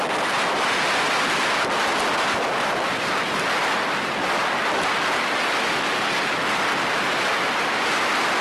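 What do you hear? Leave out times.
Wind buffeting the microphone of a moving motorcycle, a loud, even rush.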